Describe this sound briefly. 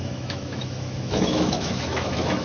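CAT 336D excavator's diesel engine running steadily under load while a Pamter demolition attachment's tooth rips into marble, with bursts of stone cracking and grinding at intervals.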